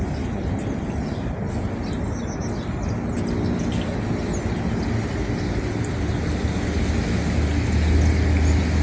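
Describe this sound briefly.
Steady hum of distant road traffic, with a few faint bird chirps early on.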